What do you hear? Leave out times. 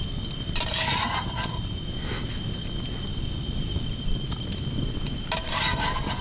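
Log campfire crackling with scattered sharp clicks over a steady low rumble, while insects trill continuously at a high pitch.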